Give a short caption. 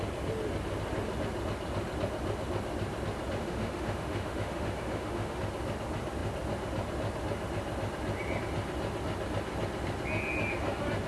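Class 50 diesel locomotive's English Electric V16 engine idling steadily at a distance, a low even rumble.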